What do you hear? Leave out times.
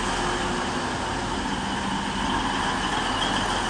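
Red regional multiple-unit train running past along the platform and moving off.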